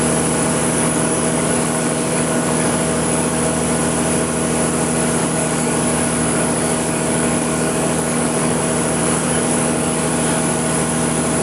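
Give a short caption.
Fishing boat's engine running steadily, a constant drone with a steady hum over a low rumble.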